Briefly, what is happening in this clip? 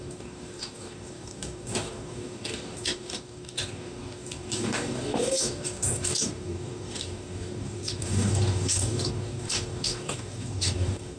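Mouth sounds of people eating chicken and rice with their hands: scattered wet smacks and clicks of chewing, with a faint steady hum underneath.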